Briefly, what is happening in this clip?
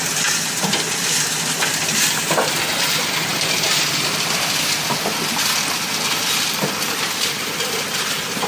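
Gravel and water washing through a placer-mining trommel and sluice: a steady rush of spraying water with stones clattering and rattling, over a low steady hum.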